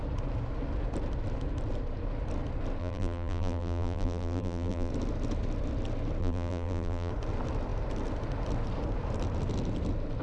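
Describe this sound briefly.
Steady rush of wind and road noise from riding a bicycle through city traffic, with a low rumble throughout and many faint ticks.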